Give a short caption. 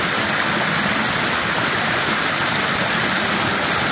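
Woodland stream running over a series of small cascades: a steady, even rush and splash of water.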